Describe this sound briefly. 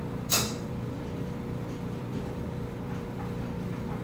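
Front-loading clothes dryer running: a steady hum of the motor and turning drum with a constant mid-pitched tone, as the load tumbles.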